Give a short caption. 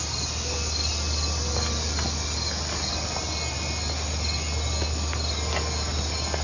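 Insects calling.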